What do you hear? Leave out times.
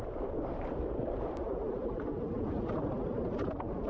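Seawater rushing and splashing against a surfboard right beside the camera as the surfer paddles, with wind on the microphone.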